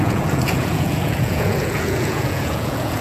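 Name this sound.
stream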